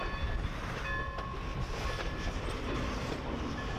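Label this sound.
steam whistle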